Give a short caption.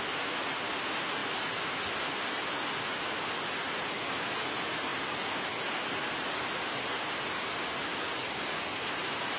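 Heavy monsoon downpour with rushing floodwater: a loud, steady hiss of rain and running water.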